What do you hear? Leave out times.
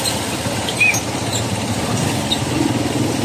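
Street traffic: a heavy container truck's engine running close by, with motorcycles passing.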